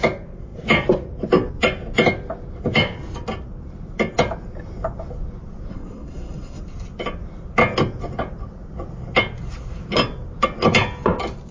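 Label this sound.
wrench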